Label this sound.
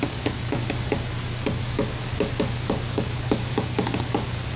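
stylus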